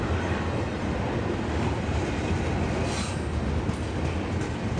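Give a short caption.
Double-stack container freight cars rolling past close by: a steady rumble of steel wheels on rail, with sharp clacks as the wheels pass over the rail joints and, at times, a brief wheel squeal.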